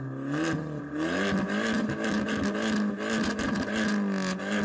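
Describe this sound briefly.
Abarth Grande Punto Evo's tuned 1.4 turbo four-cylinder revving loudly through a decatted Super Sprint exhaust. The pitch climbs and drops several times.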